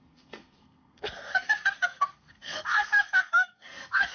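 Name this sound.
laughter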